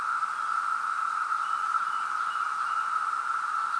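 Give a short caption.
Chorus of 17-year periodical cicadas: many males singing together as one steady, unbroken drone.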